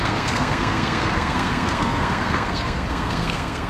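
Steady city street ambience: the general noise of traffic and an urban street, with no single sound standing out.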